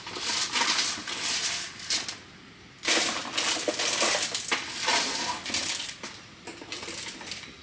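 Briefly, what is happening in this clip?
Marinated fish being pressed by hand into a clear plastic jar: the thin plastic crackles and knocks in irregular bursts, with scattered sharp clicks.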